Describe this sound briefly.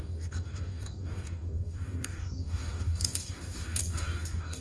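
Metal climbing gear (cams and carabiners racked on a harness) clinking and jangling in frequent, irregular clicks as a climber moves up the rock, over a steady low rumble.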